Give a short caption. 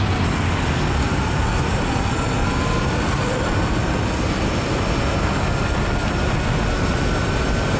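Sur-Ron electric dirt bike riding, its electric motor whining in a pitch that slowly rises and falls with speed, over a steady rumble of wind and road noise.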